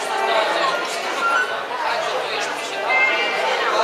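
Many voices talking over one another in a large room: the steady chatter of a gathered group, with no single clear speaker.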